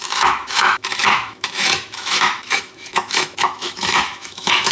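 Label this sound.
knife chopping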